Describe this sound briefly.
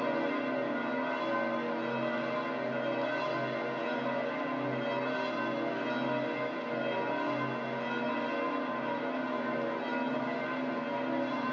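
Church bells of St. Peter's Basilica pealing, many bells ringing together and overlapping without a break.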